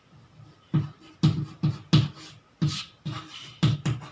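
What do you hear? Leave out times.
Chalk writing on a chalkboard.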